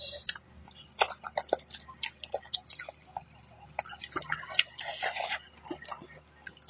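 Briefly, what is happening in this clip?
Close-miked wet eating sounds of rice and fish-head curry eaten by hand: irregular sharp wet clicks of chewing and lip-smacking.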